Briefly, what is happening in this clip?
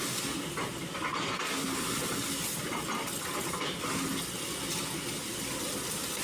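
SANY SY215C hydraulic excavator working, its engine and hydraulics running under load, with repeated irregular crunches and metallic clanks as the bucket chops felled oil palm trunks into pieces.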